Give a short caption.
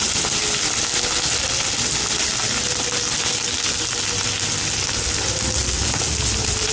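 Onions, green capsicum and red chillies sizzling in hot oil in a non-stick pan, lightly fried. A wooden spatula stirs them now and then, with small scraping clicks against the pan over the steady hiss.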